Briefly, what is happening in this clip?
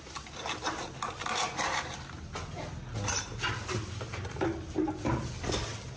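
Metal objects being handled: irregular clinks and clatters.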